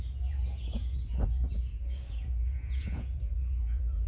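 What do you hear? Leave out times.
A flock of broiler chickens cheeping and chirping in scattered short calls over a steady low hum.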